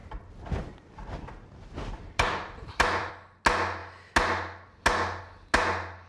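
A wooden newel post being knocked down onto its base with a steady run of evenly spaced blows, about one every two-thirds of a second, each a sharp knock that rings briefly. Before the blows start there are a couple of seconds of softer knocking and scraping as the post is slid down.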